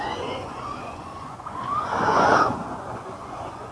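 Electric RC short-course trucks running on dirt: the whine of the electric motors rises and falls as they accelerate, with a louder rush of noise about two seconds in.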